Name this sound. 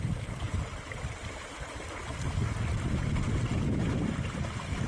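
stream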